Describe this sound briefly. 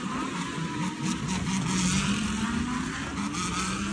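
GT3 race car engines pulling away one after another on a formation lap, each revving up through the gears with a rising note.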